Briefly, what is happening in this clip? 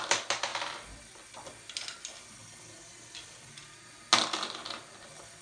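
Small plastic Lego balls clattering into a plastic bowl as a Lego GBC module's arm tips them out.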